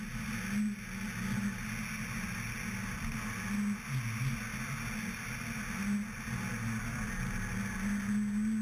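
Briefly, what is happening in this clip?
Citroën C2 R2 rally car's four-cylinder engine at full throttle, revving hard, rising through the gears and dropping back again and again as the driver shifts and lifts for corners. A steady rushing of tyres on the snowy road runs underneath.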